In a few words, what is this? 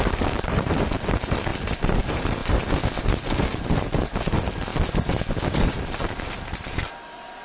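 welding arc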